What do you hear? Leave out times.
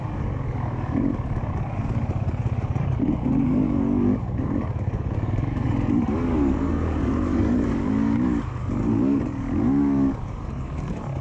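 Dual-sport motorcycle engine being ridden off-road, its revs climbing and falling back about a dozen times as the throttle is opened and closed.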